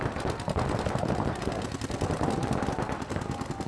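Several paintball markers firing rapid strings of shots at once, a dense, continuous clatter of pops.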